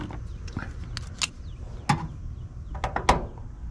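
Scattered light clicks and taps of multimeter test leads and probes being handled and touched onto the metal terminals of an air-conditioner condenser, checking for voltage before work. About nine sharp ticks at irregular intervals.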